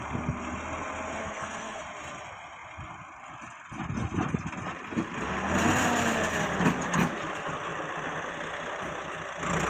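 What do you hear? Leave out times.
Massey Ferguson tractor's diesel engine running while working soil, its pitch and loudness rising and falling with the throttle.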